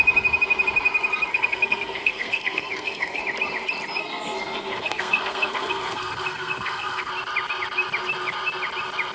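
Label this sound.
animal call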